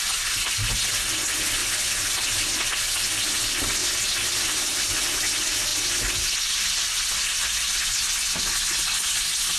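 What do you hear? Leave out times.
Bacon pieces frying in a pan: a steady sizzle dotted with crackles, with a wooden spatula now and then knocking and stirring them in the pan.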